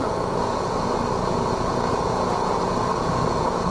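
Strong wind buffeting a handheld VHS camcorder's microphone: a steady rushing noise.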